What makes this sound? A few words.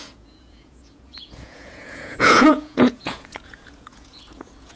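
cough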